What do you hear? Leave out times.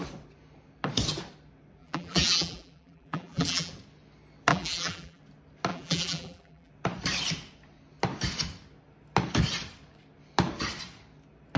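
A restored 1933 Stanley No. 5 hand plane taking repeated strokes along a wooden board.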